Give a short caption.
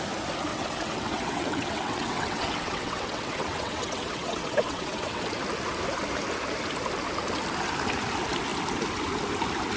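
Water of a rocky stream running over rock slabs and small cascades, a steady rush with a few faint knocks now and then.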